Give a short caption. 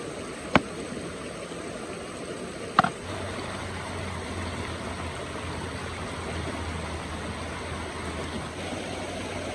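Shallow stream running over rocks, a steady rushing water noise.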